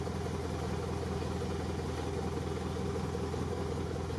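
Off-road truck's engine running steadily at a constant low speed while the truck drives along a flooded muddy track.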